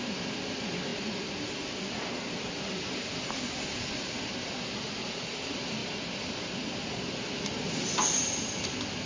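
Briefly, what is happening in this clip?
Steady hum and hiss of factory machinery running.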